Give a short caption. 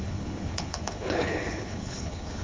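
Light, quick tapping on Pokémon card packaging.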